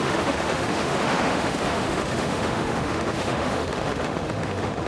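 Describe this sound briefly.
A vehicle engine on a drag-strip run, heard from the moving vehicle: it runs low and steady.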